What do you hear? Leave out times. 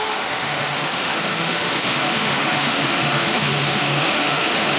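Diesel locomotive horn sounding three blasts.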